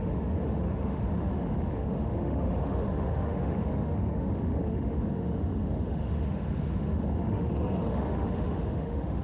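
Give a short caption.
Southwest Boeing 737's twin jet engines running up for takeoff.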